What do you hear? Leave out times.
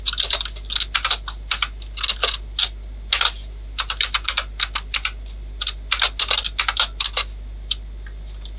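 Typing on a computer keyboard: quick, irregular runs of keystroke clicks broken by short pauses.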